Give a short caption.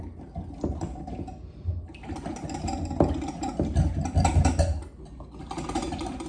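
Wire whisk beating a vinaigrette in a glass bowl.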